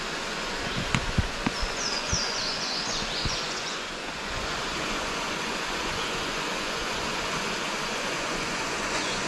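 Steady rush of creek water over shale, with a short run of high chirps about one and a half seconds in.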